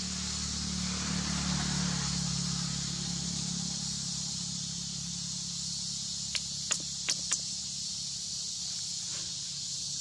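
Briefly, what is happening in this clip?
Steady high-pitched insect drone of a forest, with a low hum underneath.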